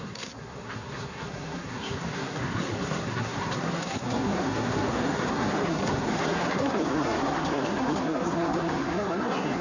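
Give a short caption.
A narrow-gauge steam train running past on the track.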